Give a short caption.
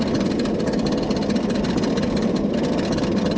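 Roller coaster chain lift hauling a single-rail RMC Raptor train up the lift hill: a steady mechanical rumble with a fast, even rattle of clicks.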